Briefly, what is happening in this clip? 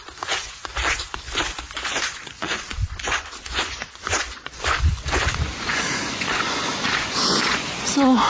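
A hiker's footsteps walking on a snowy trail, a steady run of short steps.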